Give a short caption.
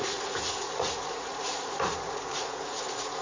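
Fried rice sizzling in a non-stick frying pan as a wooden spatula stirs and tosses it, with frequent light scrapes and knocks of the spatula against the pan.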